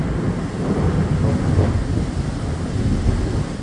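Strong gusting wind with heavy rain from a tropical storm, a dense low rumble rising and falling with the gusts. It fades out near the end.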